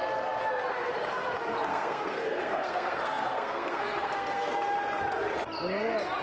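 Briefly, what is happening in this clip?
Live basketball game sound in a large gym: the ball bouncing on the hardwood court, sneakers squeaking, and players and crowd shouting, echoing in the hall.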